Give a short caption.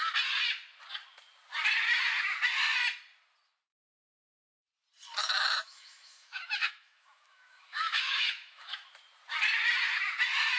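Macaws squawking: a run of harsh, screechy calls.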